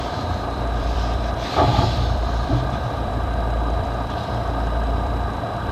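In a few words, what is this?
paper booklet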